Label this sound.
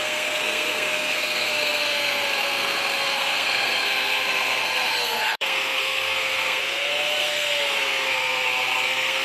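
angle grinder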